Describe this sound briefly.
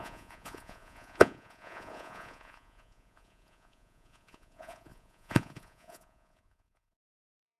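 Three separate sharp knocks against quiet room sound, with faint low voices in between.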